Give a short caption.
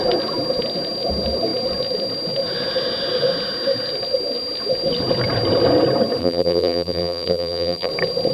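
Scuba diver's breathing heard underwater.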